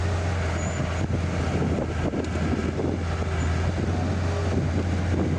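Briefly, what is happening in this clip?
Komatsu D37E-2 crawler dozer's six-cylinder 6D95L diesel running steadily as the machine drives, with clanking from its steel tracks.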